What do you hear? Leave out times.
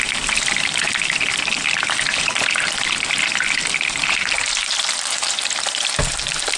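Meatballs sizzling and crackling as they fry in oil in a frying pan, with a few soft knocks as a wooden spatula turns them.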